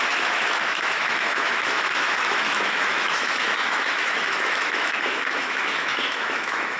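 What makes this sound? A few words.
applause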